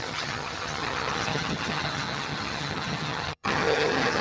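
Heavy rain pouring down steadily, a dense even hiss. The sound cuts out for a moment near the end and comes straight back.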